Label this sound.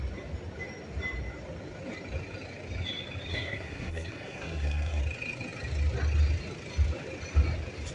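street ambience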